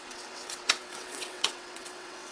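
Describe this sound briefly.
Hands handling a new inkjet all-in-one printer and its plastic packaging: scattered light clicks and rustles.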